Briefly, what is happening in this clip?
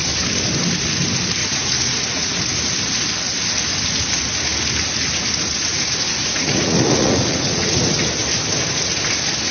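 Thunderstorm: steady rain hissing throughout.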